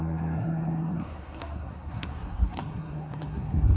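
A steady low mechanical hum that cuts off abruptly about a second in, followed by a few soft thumps of footsteps on concrete.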